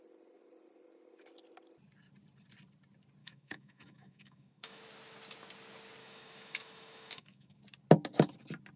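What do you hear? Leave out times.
Small clicks and taps of hand tools on the laptop's metal frame and screws.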